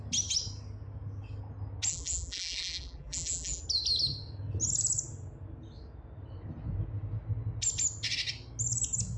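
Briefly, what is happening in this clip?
Orange-bellied leafbird (cucak cungkok) singing a rapid, varied stream of short chirps and whistles.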